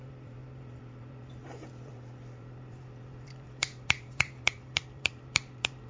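About a dozen sharp hand-made clicks in a steady series, about three a second, starting about three and a half seconds in, to coax a swimmer puppy into walking. Under them runs a steady low hum.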